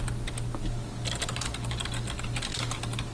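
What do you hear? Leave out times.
Computer keyboard typing: quick runs of key clicks with short pauses between them, over a faint steady hum.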